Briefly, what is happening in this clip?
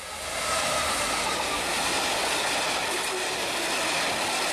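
Diesel-hauled freight train of spoil hopper wagons passing through a station.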